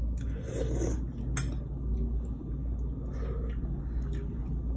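Metal ladle knocking and scraping against a stainless steel cooking pot of broth: a few light clinks in the first second and a half, then fainter ones, over a low steady hum.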